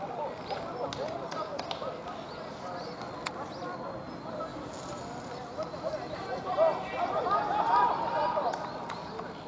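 Several men's voices talking and calling out indistinctly across an open rugby pitch, louder for about two seconds near the end, with a few sharp clicks.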